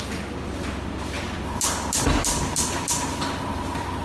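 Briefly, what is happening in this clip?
Gas cooktop burner being lit.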